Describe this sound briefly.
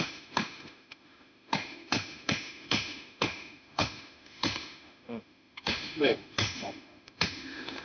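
A large fixed-blade knife chopping into a standing stick of wood, with a series of sharp strikes.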